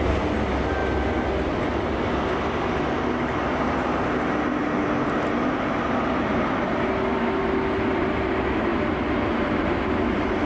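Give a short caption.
Great Western Railway High Speed Train moving past: the diesel engines of its Class 43 power cars rumble steadily under the running noise of the coaches' wheels on the rails.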